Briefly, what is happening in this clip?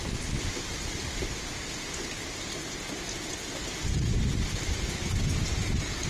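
Heavy hurricane rain pouring steadily in a hiss.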